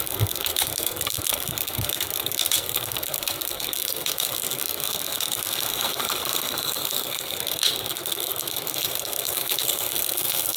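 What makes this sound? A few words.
forge fire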